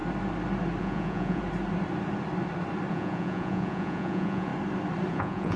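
Moulinex air fryer preheating, its fan whirring steadily. A couple of small clicks near the end.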